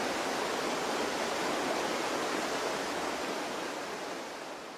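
Steady rushing water of a river, fading out over the last second or two.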